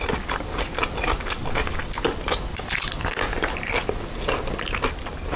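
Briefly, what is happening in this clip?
Close-miked eating sounds: a person biting and chewing crunchy food.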